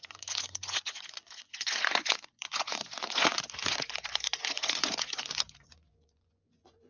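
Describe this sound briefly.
Foil wrapper of an 11/12 Elite hockey card pack being torn open and crinkled by hand.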